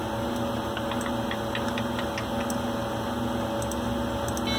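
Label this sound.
computer mouse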